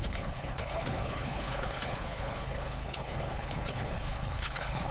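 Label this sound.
engine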